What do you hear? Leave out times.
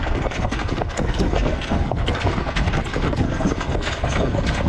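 Hoofbeats of a harness horse jogging in a jog cart, a quick run of clip-clops over a steady low rumble.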